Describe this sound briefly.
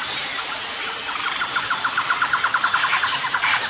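Nature ambience of insects and birds.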